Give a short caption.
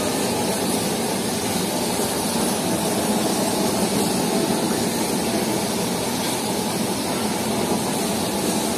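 Steady roar of a restaurant range's gas burners firing under cooking pans.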